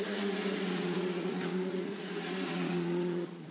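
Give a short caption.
W Series Tatuus single-seater race cars with turbocharged four-cylinder engines running at high revs past the grandstand. The steady engine note builds.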